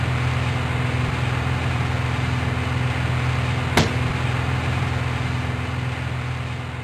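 A steady low mechanical hum with a rushing noise over it, one sharp click a little over three and a half seconds in, fading near the end.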